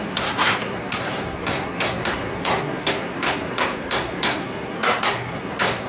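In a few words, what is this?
skillet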